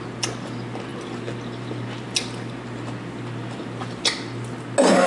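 A woman coughs twice in quick succession about four and a half seconds in. A few faint clicks come before, over a steady low hum.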